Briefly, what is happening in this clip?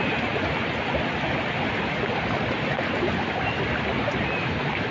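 Small stream running steadily, an even rush of flowing water.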